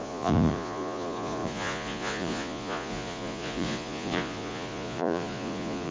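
Knocks of wood being handled: one sharp knock about half a second in, then faint handling noises, and a second, smaller knock near the end as a small ceramic bud vase is set down on a wooden chest of drawers.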